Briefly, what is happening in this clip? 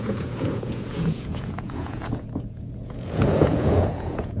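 Handling noise: rustles and light knocks as a black plastic takeout container of fried rice is moved about and held.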